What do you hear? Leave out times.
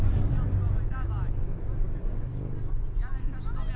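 Wind buffeting the microphone: a loud, uneven low rumble.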